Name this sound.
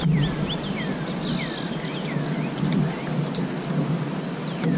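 bird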